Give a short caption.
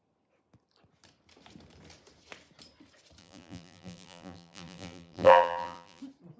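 Two dogs play-fighting: scuffling.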